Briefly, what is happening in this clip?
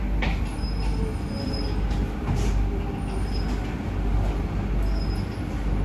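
Steady low rumble inside the passenger car of an SMRT C151B metro train, with a few faint clicks and brief faint high squeaks.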